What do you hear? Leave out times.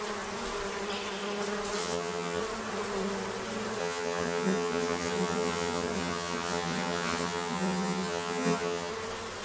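Many honey bees buzzing as they fly around and feed at a feeder tray. The hum is steady, wavering in pitch as individual bees pass close.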